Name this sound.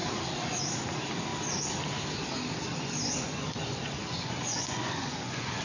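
bird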